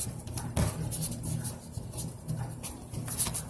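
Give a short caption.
Scratchy strokes of writing on binder paper, short and irregular.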